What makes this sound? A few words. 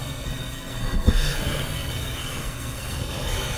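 brush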